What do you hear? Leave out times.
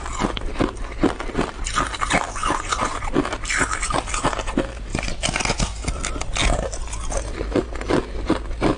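Thin shells of balloon ice being bitten and crunched in the mouth.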